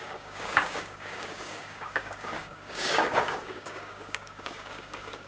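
Rummaging among small craft items: a few light clicks and taps, and a longer rustle about two and a half seconds in.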